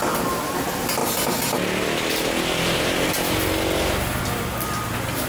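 A metal spatula clicks and scrapes against a wok as egg noodles fry in oil. In the middle, a motor vehicle's engine passes close by, swelling and fading over about two seconds.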